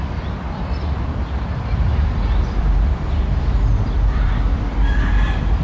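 Outdoor city ambience: a steady low rumble with a few short bird chirps scattered through it.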